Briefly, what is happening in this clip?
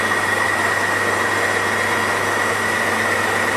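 Daewoo ACE HM 800 horizontal machining center running with its spindle and multi-insert milling cutter, a steady mechanical hum over a high whine.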